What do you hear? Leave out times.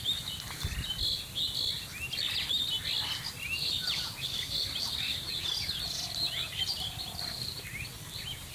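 Small birds chirping and twittering on and off throughout, fairly faint.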